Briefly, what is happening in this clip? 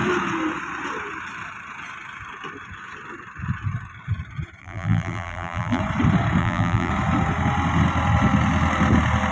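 Massey Ferguson 375 tractor's four-cylinder diesel engine running under load as it pushes soil with its front blade.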